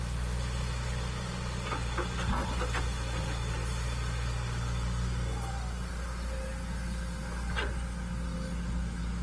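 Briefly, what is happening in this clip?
Caterpillar hydraulic excavator's diesel engine running steadily as it digs soil and loads a dump truck, with a few short knocks from the bucket working.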